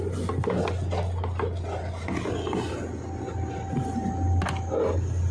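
Hands working a plastic wiring connector at the blower motor resistor block under the dashboard: irregular clicks, knocks and rubbing of plastic parts, over a steady low hum.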